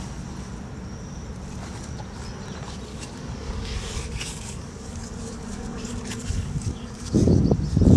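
A flying insect, a bee or fly, buzzing steadily close by. About seven seconds in, a much louder close-up low noise sets in.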